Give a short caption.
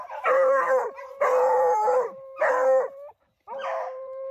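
American foxhounds baying: a stretch of rapid, overlapping barks and bays.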